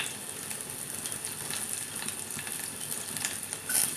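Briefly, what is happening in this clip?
Chopped onion frying in hot oil in an aluminium pressure-cooker pot: a steady sizzle with scattered crackles and a few sharper pops.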